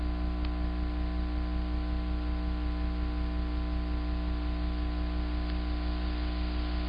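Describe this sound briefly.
Shortwave receiver tuned in AM to a numbers station's carrier with no voice on it.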